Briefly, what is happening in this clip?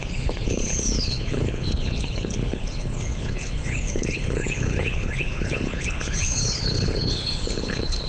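Outdoor wildlife calls.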